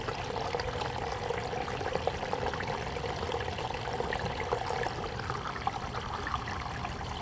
Greentree Park Cascade, St. Louis, Missouri, USA - Greentree Cascade
Small cascade near bridge. Distant hum of power lines and electric substation.